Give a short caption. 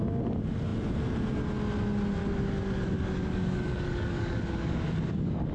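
Kawasaki ZX-10R inline-four running through an Austin Racing aftermarket exhaust under way.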